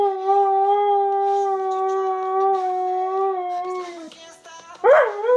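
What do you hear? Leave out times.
Husky howling.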